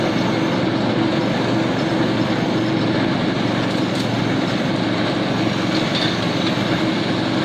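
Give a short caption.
Small compost shredder running steadily, its blades chopping leafy green branches fed into the hopper, with several brief louder bursts of chopping as bunches go in.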